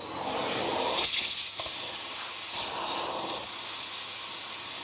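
Vacuum cleaner nozzle pressed against an AirPod's speaker grille, air hissing through the mesh as it sucks out the cleaning liquid. The hiss swells and eases a few times as the nozzle is worked against the earbud.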